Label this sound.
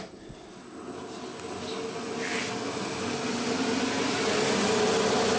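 surface grinder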